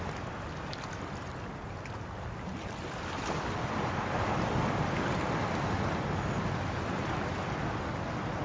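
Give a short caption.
Sea waves washing in and breaking against shoreline rocks.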